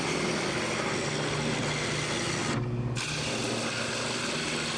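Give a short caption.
A Jet wood lathe running with a carbide chisel cutting into a spinning wooden bowl blank: a steady scraping hiss of the tool on the wood over the low hum of the lathe, broken by a few momentary gaps.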